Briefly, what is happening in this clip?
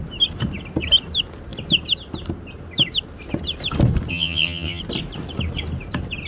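A brood of Wyandotte chicks peeping without pause, many short high cheeps overlapping.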